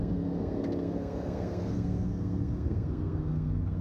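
Engines of stopped cars and motorcycles running steadily in road traffic, with a brief click about a second in.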